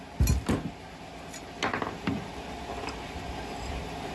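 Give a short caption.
An impact wrench fires two short loud bursts on the flywheel nut of an old four-stroke water pump engine.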